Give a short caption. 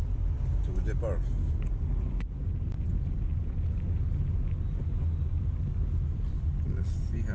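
Steady low road and tyre rumble inside the cabin of a moving Honda City e:HEV hybrid sedan, with a person's voice heard now and then over it.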